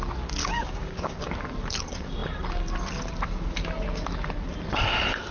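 Eating by hand: fingers mixing rice and curry on plates, with small scattered clicks, taps and moist chewing and mouth sounds. A brief louder noisy rustle comes about four and a half seconds in.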